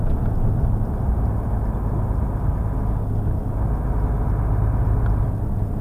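Heavy truck's diesel engine and road noise heard from inside the cab while driving: a steady, low, even sound.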